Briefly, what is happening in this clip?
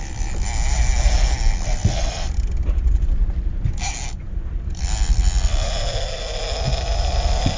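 Fishing reel drags buzzing as line is pulled off by hooked bluefin tuna.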